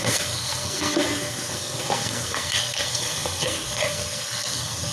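Onions frying with a faint sizzle in a kadai, freshly topped with curry and chilli powder, with a few light clicks and knocks of utensils, the sharpest about a second in.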